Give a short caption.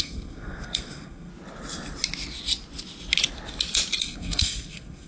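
Leatherman multi-tool being opened and folded in the hands, its steel handles and tools clicking and snapping into place: a string of separate sharp metal clicks.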